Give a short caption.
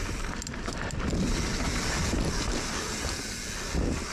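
Mountain bike rolling over a dirt trail, with wind buffeting the microphone and the bike rattling, and several sharp knocks as it goes over bumps.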